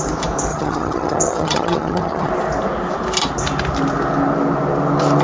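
Great spotted woodpecker pecking at fat balls in a wire feeder close to the microphone: scattered light taps and clicks, with two sharper knocks about one and a half and three seconds in.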